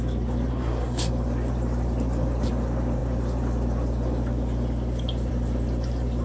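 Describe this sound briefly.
Aquarium filter running: steady trickling of water with a low steady hum and scattered small drips.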